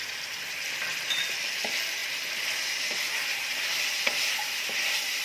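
Vegetables and chicken sizzling in hot oil in a pan as they are stir-fried with a wooden spatula, with a few light taps and scrapes of the spatula.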